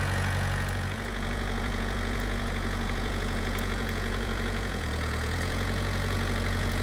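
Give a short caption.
Goldoni Ronin 50 compact tractor's diesel engine running under load as it tows a log-laden forestry trailer.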